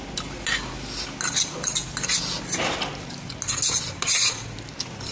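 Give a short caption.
A metal fork clinks and scrapes against a metal pot as it stirs and lifts instant noodles.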